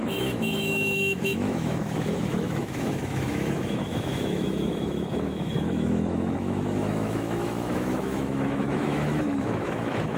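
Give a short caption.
Motorcycle engine running while being ridden, its pitch rising and falling repeatedly as it revs up and eases off.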